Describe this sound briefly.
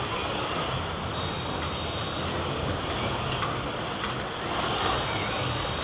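Electric slot-car motors running as the cars lap a multi-lane track.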